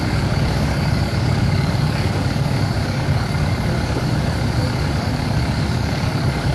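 Steady low rumble of an idling engine, with street noise over it.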